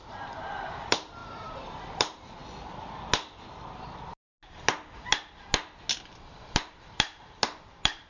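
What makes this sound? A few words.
hammer on anvil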